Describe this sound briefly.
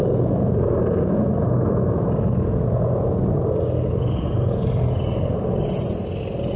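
Steady low rumbling noise.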